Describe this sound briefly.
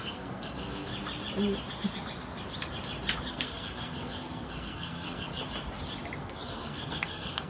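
Small birds chirping faintly, in runs of rapid chirps, with a few sharp clicks here and there.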